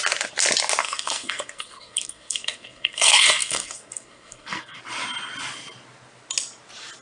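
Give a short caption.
Crinkly wrapper of a trading card pack being torn open and handled, in irregular crackling bursts.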